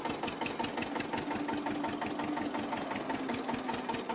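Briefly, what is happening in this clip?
Small engine of a mini tractor running steadily with a rapid, even chugging. Its speed rises and falls slightly as it drives.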